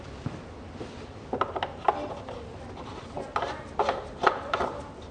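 Plastic oil filler cap being screwed by hand onto a Kia Rio 1.4 engine's valve cover. Short rubbing and clicking strokes come in two clusters, about one and a half seconds in and again around three and a half seconds in.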